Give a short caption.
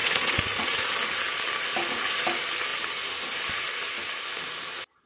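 Sliced onions sizzling in hot oil in an aluminium pressure cooker, the sizzle starting at once as they drop in, while a steel ladle stirring them knocks against the pot several times.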